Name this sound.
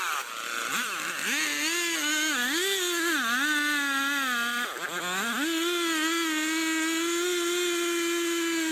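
chainsaw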